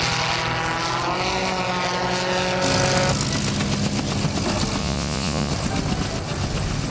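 Gyroplane's engine and pusher propeller running at high power, a loud steady drone with a sudden change about a third of the way in and its pitch sliding down near the end.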